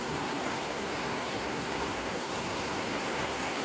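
Steady rush of running stream water.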